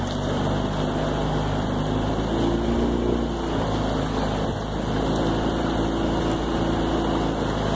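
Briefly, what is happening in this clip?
Outboard motor of a coaching launch running at low speed, its pitch rising and falling slightly.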